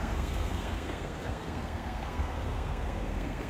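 Road traffic: cars driving past close by over the level crossing, a steady low noise.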